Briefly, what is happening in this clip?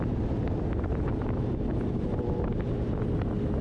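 Motorcycle engine under way, heard from the rider's position with heavy wind buffeting on the microphone.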